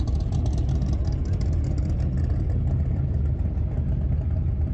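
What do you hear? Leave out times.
Engines of a custom Ford truck and classic cars cruising slowly past one after another, a loud, steady deep rumble.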